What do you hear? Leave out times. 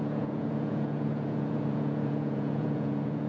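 Cabin drone of a light aircraft in cruise flight: the engine and propeller running steadily, with a constant hum over a rushing noise.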